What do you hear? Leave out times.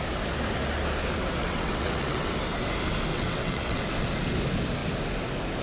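Waterfall pouring over a spillway: a steady rush of falling water.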